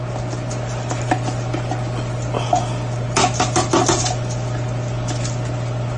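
A grated-Parmesan shaker can with a plastic lid being shaken and knocked over a baking pan: a quick run of about five sharp clicks a little past the middle, with fainter scratchy shaking around it, over a steady low hum.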